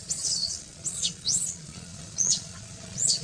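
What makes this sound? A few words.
monkey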